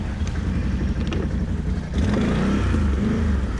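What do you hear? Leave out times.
ATV engine running hard, its revs rising and falling again and again as the throttle is worked over rough ground.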